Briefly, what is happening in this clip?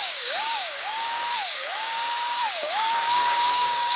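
Handheld grinder whining at a steady high pitch, the pitch sagging and recovering again and again as it is pressed into the metal.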